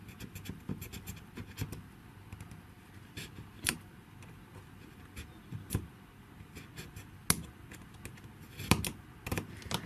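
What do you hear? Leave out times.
Small hand tool scraping and cutting at a hard plastic part of a hair straightener's plate mount.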